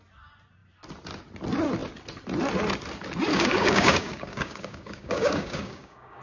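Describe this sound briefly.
Plastic packaging and a woven plastic storage bag being handled: several spells of loud crinkling and rustling, with thumps, separated by short pauses.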